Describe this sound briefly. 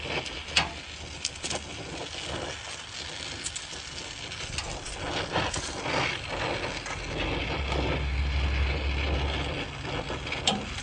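Gas welding torch (oxy-acetylene) flame hissing steadily while it melts and welds sheet steel, with occasional sharp clicks.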